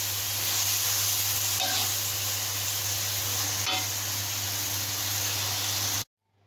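Tofu and tempeh in red chilli paste sizzling in an aluminium wok while a metal spoon stirs, with two sharp clinks of the spoon against the pan about one and a half and three and a half seconds in. The sound cuts off suddenly near the end.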